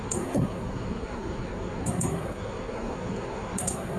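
A few faint computer mouse clicks, spaced irregularly, over near-silent room tone.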